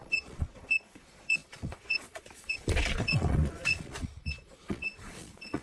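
Klein Tools ET310 circuit breaker finder receiver beeping steadily, short high beeps about twice a second. About two and a half seconds in there is a brief burst of rubbing and handling noise as the receiver is pressed against a wall.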